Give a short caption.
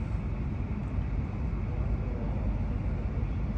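Running noise of an E6 series Shinkansen train with Hitachi IGBT inverter drive: a steady low rumble of the train in motion.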